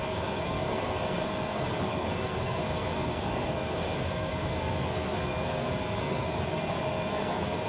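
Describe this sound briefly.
Aero L-29 Delfín jet trainer in flight, heard from inside its cockpit: the single turbojet running steadily, mixed with the rush of air over the canopy, and a constant whine held at one pitch.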